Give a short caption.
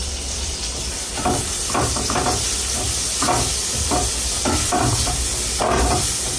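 A utensil stirring, scraping and tapping in a frying pan of garlic cooking in butter and olive oil.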